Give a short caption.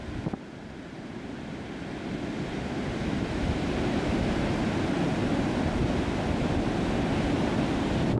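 Ocean surf breaking and washing up a sandy beach, with wind buffeting the microphone in gusts.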